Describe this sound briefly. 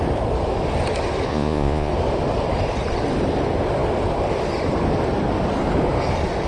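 Steady rushing of churning tailwater below a hydroelectric dam with its generators running, with wind buffeting the microphone.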